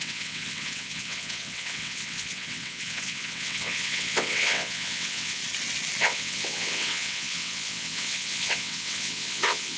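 Leftover rice sizzling as it is fried with vegetables in a pan, a steady hiss, with a metal spatula scraping against the pan a few times as the rice is stirred in.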